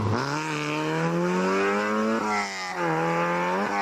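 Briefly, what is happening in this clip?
Fiat Uno rally car accelerating hard away, its engine revving up through the gears.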